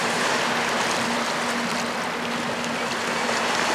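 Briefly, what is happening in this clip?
Steady rushing of the fast-flowing river with wind on the microphone, and a steady low hum underneath.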